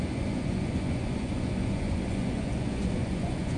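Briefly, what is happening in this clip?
Steady low rumble inside the cabin of an Airbus A380 taxiing, its engines turning at low power.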